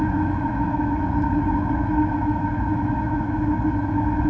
Maribor, Slovenia - one square meter: rusty pipe
a rusty length of pipe, approximately 50cm and open at both ends, lays in the grass near the concrete wall. one omnidirectional microphone is inserted in each end. all recordings on this spot were made within a few square meters' radius.
28 August